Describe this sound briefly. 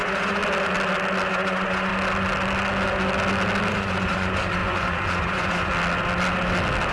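Walkera QR X350 quadcopter's four motors and propellers buzzing, heard from on board.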